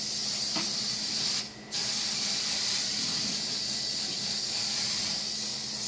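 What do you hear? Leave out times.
Kitchen tap running water onto a hot metal pot in a stainless-steel sink, sending up steam.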